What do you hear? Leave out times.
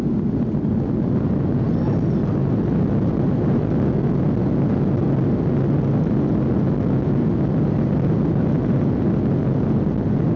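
Boeing 737-800 heard from inside the cabin on its takeoff roll.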